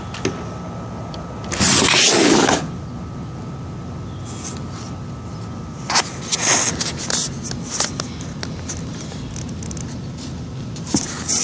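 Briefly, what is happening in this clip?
Camera handling noise: bursts of rubbing and rustling on the microphone.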